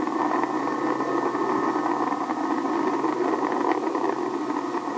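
Steady, even rumbling noise from the launch broadcast played through a television speaker, thin in the bass, with no voices.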